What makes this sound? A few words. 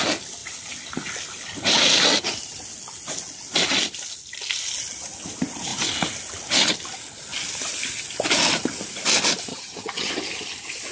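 garden hose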